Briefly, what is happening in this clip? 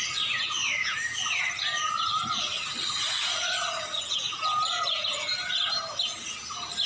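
Mixed birdsong: many birds chirping and calling at once.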